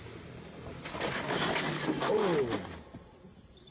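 Motor scooter crashing onto the asphalt road: about a second of scraping and clattering with a sharp bang about two seconds in. A short cry falling in pitch comes right after the bang.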